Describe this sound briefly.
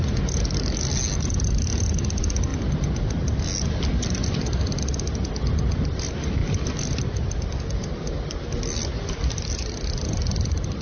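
Fishing reel being cranked in spells, a fast run of small clicks from its gears, over a low rumble.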